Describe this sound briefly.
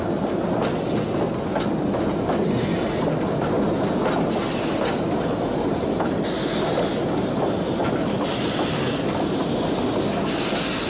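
Metre-gauge steam train hauled by a compound 2-4-6-0 Mallet tank locomotive, moving slowly.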